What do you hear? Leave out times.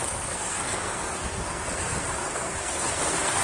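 Surf breaking and washing up on a sandy beach.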